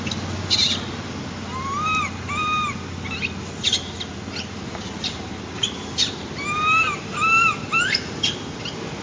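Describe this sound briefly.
Baby long-tailed macaque crying.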